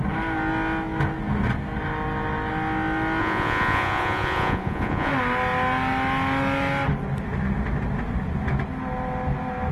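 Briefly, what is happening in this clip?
Car engine heard from inside the cabin at speed.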